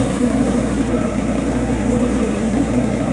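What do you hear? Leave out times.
Engine of a Norwood LumberMate LM29 portable bandsaw mill running steadily at cutting speed while the band blade saws along a beetle-kill pine cant.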